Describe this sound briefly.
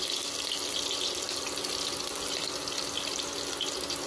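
Cumin seeds and chopped green chillies sizzling in hot mustard oil in a kadhai: a steady hiss with frequent small pops and crackles, over a faint steady low hum.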